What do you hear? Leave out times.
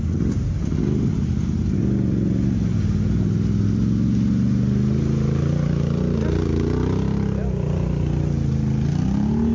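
ATV engines running in a creek crossing.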